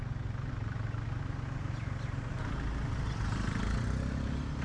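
Honda Activa scooter running along a road, its engine hum under heavy low wind-and-road rumble. A steadier engine note comes through about three seconds in.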